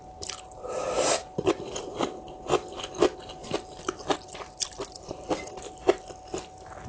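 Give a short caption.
Close-up eating sounds of thick Nongshim Neoguri instant ramen noodles: rapid wet chewing and mouth smacks, broken by a few longer slurps of noodles.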